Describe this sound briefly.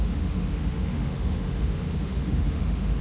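Interior of a CTA 5000-series rapid-transit car in motion: a steady rumble of wheels on rail and car body noise.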